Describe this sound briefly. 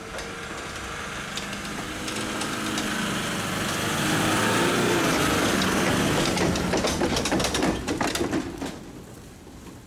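Nissan Navara pickup's diesel engine under load, towing a livestock trailer over rough woodland ground.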